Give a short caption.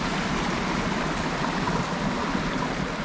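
River water running steadily over a small waterfall.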